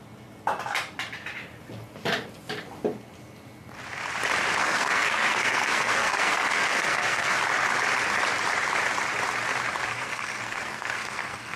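Applause: a few short sharp sounds about half a second in, then a burst of clapping that starts about three and a half seconds in, holds for several seconds and tails off near the end.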